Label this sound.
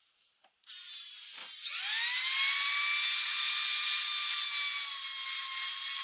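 rotary tool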